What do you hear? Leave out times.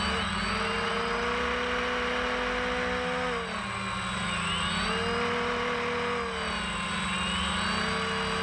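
DJI Phantom 1 quadcopter's electric motors and propellers whining in flight, heard up close from a camera mounted on the drone. The pitch drops and climbs back several times as it manoeuvres.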